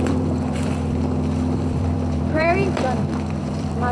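A short, high-pitched voice sound that bends in pitch about two and a half seconds in, followed at once by a single sharp click. Under both runs a steady low hum.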